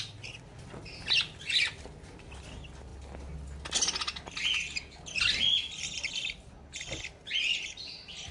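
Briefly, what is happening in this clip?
Several budgerigars chirping and warbling in short scattered calls.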